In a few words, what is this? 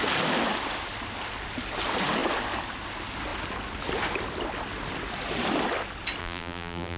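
waves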